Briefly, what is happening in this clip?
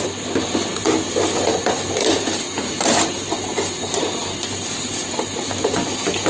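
Hand work on a sunmica laminate sheet: irregular scraping strokes and light clicks and taps of hard laminate and tools.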